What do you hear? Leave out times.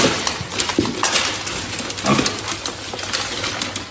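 Mini pigs grunting with short squeals, mixed with rustling noises from one of them moving about in a gift box.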